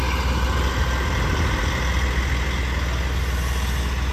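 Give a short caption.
Heavy road traffic, trucks going by with a loud, steady low rumble and engine noise.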